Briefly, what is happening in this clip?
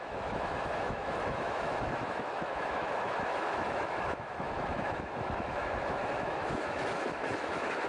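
Passenger train carriage running at speed: a steady rumble of wheels on rails with frequent clicks as the wheels pass over the track.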